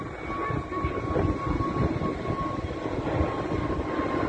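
Twin-engine jet airliner climbing out after takeoff: steady engine noise with a held whine that drifts slightly lower in pitch.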